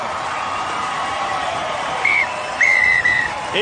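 Stadium crowd cheering and applauding, with a referee's whistle blown just past the middle, a short blast then a longer one: the full-time whistle.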